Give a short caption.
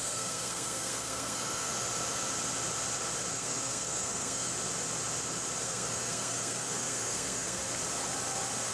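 Steady hiss of a compressed-air spray gun blowing dense water mist, together with the running fan of a PWR oil mist collector, and a thin steady tone above them.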